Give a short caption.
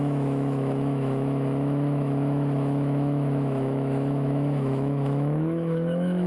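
A car engine held at high revs during a burnout, wheels spinning.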